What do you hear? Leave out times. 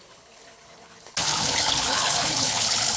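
Thin water jets of a small homemade fountain splashing and trickling into a shallow pool.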